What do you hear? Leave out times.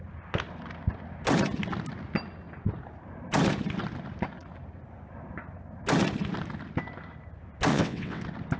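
Rifle fired from the prone position.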